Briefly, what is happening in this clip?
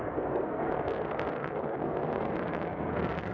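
Loud, continuous jet noise from an F-15DJ Eagle's twin turbofan engines as it turns overhead.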